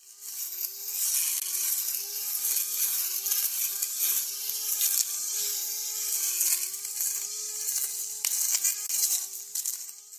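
Small 12-volt battery-powered cordless brush cutter running and cutting grass: a steady electric-motor whine whose pitch dips slightly now and then as the spinning head takes on grass, over the hiss of blades or line whipping through the grass and a few sharp ticks from leaves and stems being struck.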